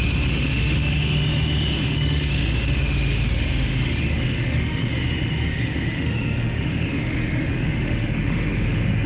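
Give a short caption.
McDonnell Douglas MD-88's rear-mounted Pratt & Whitney JT8D engines heard from inside the cabin near the tail.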